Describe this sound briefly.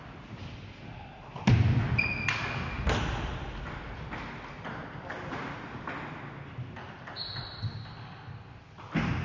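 Table tennis ball clicking off bats and the table in quick rallies. A few louder thuds cut in.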